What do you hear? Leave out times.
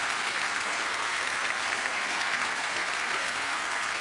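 A large audience applauding: many hands clapping at once in a steady, dense patter.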